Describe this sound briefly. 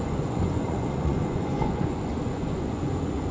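Škoda 15T low-floor trams running on the rails.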